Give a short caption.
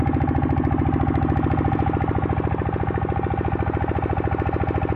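Horizontal single-cylinder diesel engine running steadily with a fast, even firing beat, belt-driving a flour mill.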